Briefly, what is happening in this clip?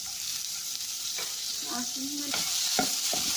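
Onions, tomatoes and chicken sizzling in oil in a nonstick frying pan, a steady hiss, while a utensil stirs them with irregular clicks and scrapes against the pan.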